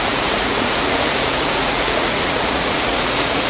玉門關, 埔里鎮成功里, Nantou County - Stream sound
Stream sound
Binaural recordings
Sony PCM D100+ Soundman OKM II